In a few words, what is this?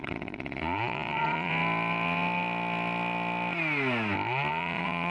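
brush cutter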